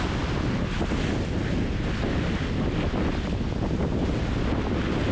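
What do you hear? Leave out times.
Strong wind buffeting the microphone, with choppy lake waves splashing against a concrete shoreline.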